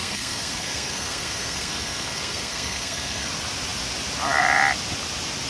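Steady rushing of a waterfall. About four and a half seconds in, a short high-pitched call lasts about half a second.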